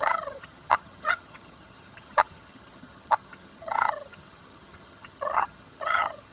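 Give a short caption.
Wild turkeys calling.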